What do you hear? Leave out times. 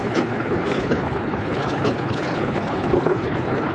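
Water slapping against a plastic fishing kayak's hull, with wind, and scattered sharp clicks of shears snipping squid into bait pieces.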